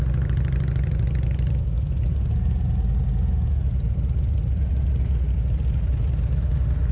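Motorcycle engine running with a steady, loud low rumble.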